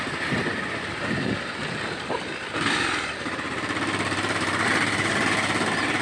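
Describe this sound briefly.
Motorcycle engine running steadily while riding a rough dirt road.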